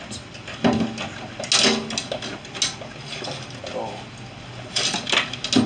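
Scattered clicks and knocks of something small being handled, the loudest a little under two seconds in, with a faint voice in the background.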